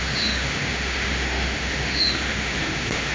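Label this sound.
bird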